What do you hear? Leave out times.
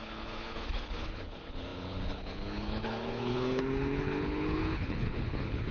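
Triumph Tiger 1200's three-cylinder engine pulling up through the revs, rising in pitch.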